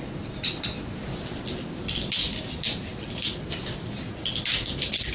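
Tablets being pressed out of a blister pack and dropped into a plastic pill organizer: a series of short, sharp crackles and clicks, coming more thickly near the end.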